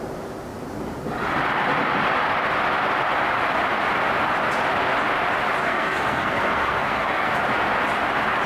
Fireworks are heard from around the Fuqun Gardens community, as midnight approaches. Through the windows, Thello can be heard complaining about having her surgical site cleaned. Recorded from the front porch. Stereo mics (Audiotalaia-Primo ECM 172), recorded via Olympus LS-10.
臺灣, 24 January 2020, 23:58